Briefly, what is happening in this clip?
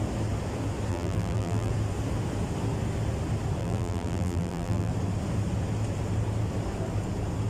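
City bus engine running with a steady low drone, heard from inside the bus.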